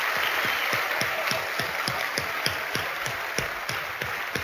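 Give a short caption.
Audience applauding. It starts at once.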